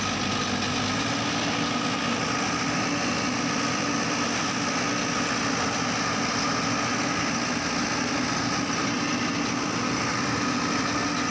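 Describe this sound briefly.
A Crown MCH PJ-2000 Star combine harvester running steadily as it cuts and threshes corn stalks.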